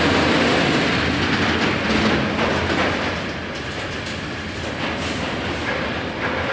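Freight train of tank wagons rolling past at close range: a steady rumble and rattle of steel wheels on rail, with scattered knocks as the wheels cross the rail joints.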